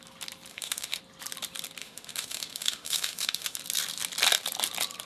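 Foil wrapper of a Topps Chrome baseball card pack crinkling and crackling as it is handled and torn open, with the loudest crackle about four and a half seconds in.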